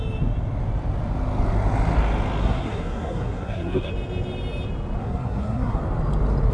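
Road traffic noise over a steady low engine hum, with a vehicle horn sounding for about a second at the start and again about three and a half seconds in.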